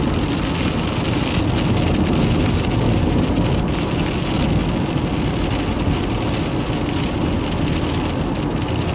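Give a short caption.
Rain pelting the windshield and body of a moving car, heard from inside the cabin as a dense, steady patter of drops over continuous road and tyre noise.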